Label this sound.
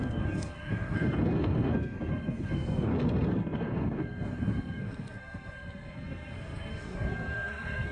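freight train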